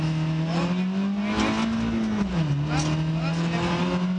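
VW Polo rally car's engine heard from inside the cabin under hard acceleration: the pitch climbs, drops at a gear upshift about halfway through, then climbs again.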